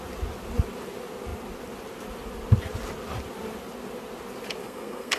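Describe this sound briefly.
Honeybees buzzing in a steady, even hum around open hive boxes, with a few short knocks and clicks scattered through it.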